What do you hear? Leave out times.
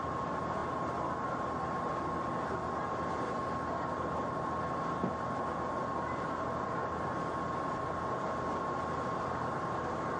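A tour boat's engine running steadily under way, heard on board, with a constant high-pitched whine over the engine hum.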